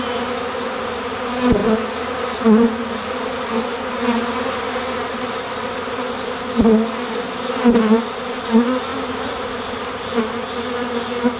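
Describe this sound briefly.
A swarm of honeybees buzzing in a steady hum.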